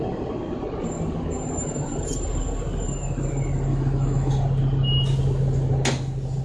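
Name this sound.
bus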